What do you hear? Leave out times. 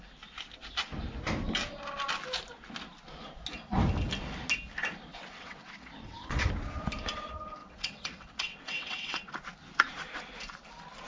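Metal clinks and clanks of hand tools and steel pins against the hitch frame while a screw-type log-splitter cone is fitted to a tractor's three-point linkage.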